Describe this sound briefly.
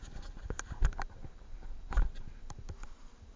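Handling noise: irregular clicks, knocks and low thumps, with some scraping, as fingers grip and move a handheld device close to its microphone.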